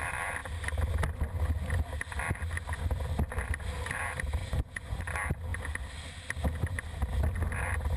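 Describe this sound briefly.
Wind buffeting the microphone with a heavy low rumble, over water rushing and splashing against the hull of a Cherub dinghy sailing fast downwind.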